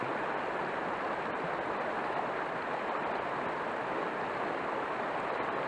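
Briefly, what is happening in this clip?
River water rushing steadily over a shallow rapid close by, a constant even wash of noise.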